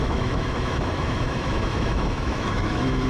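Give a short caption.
Motorcycle engine running at road speed under a heavy rush of wind on the camera microphone. The engine note holds.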